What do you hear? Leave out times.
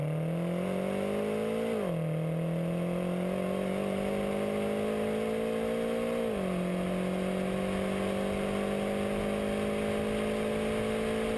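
Mercedes C63 AMG's 6.2-litre V8 running at high revs near top speed, its pitch sinking slowly.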